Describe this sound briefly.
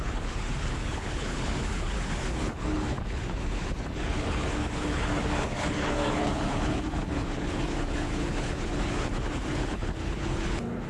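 Dodge Charger Daytona 392's 6.4-litre HEMI V8 droning at cruise, heard from inside the cabin over loud wind and road noise.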